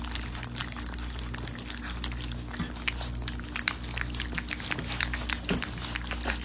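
Several young puppies lapping and chewing gruel from a stainless steel pan: a fast, irregular run of small wet clicks and smacks.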